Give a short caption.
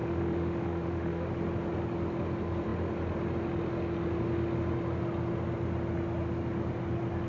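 A boat engine running steadily, a constant unbroken drone at an even pitch.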